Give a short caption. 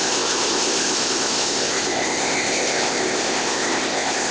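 Waterfall: river water pouring steadily over a low dam's crest in a continuous, even rush.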